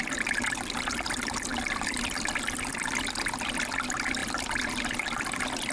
Source-Seine, France - Seine stream
The Seine river is 777,6 km long. This is here the sound of the countless streamlets which nourish the river. Here water is flowing from sedge in a thicket.
29 July